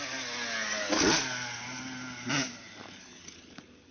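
Motocross dirt bike engine revving up and down as the rider accelerates along the track, with two brief louder peaks about a second in and at about two and a half seconds. The engine note then fades as the bike moves away.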